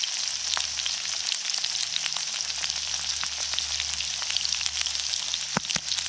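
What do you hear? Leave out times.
Steak frying in hot oil in a cast-iron skillet.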